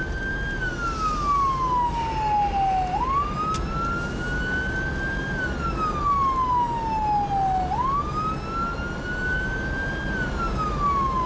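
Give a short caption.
Emergency vehicle siren on a slow wail.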